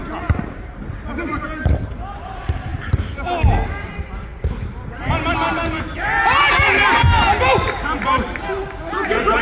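A few dull thuds of a football being kicked during play on an artificial-turf pitch, the sharpest about three and a half seconds in. Men's shouts and calls from the players, loudest around six and a half seconds in.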